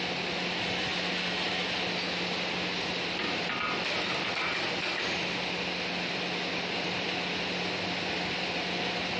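Steady machine-shop hum, with a cluster of sharp metallic clanks and knocks with a short ring, from about three and a half to five seconds in, as a heavy finned electric motor housing is fitted onto the lathe's chuck.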